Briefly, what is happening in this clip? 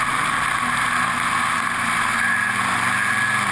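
Ski-Doo 800 two-stroke snowmobile engine running at speed, its pitch rising and falling several times with the throttle.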